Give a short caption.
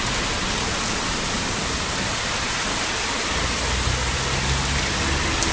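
Heavy thunderstorm rain pouring down steadily on pavement, grass and trees, with water running over the flooded ground.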